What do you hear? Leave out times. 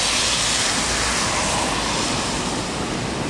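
City road traffic passing.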